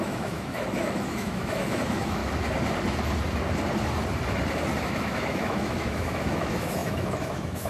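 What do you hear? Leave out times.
Freight train of covered wagons, hauled by an electric locomotive, approaching and passing close by, with wheels rumbling and clacking on the rails.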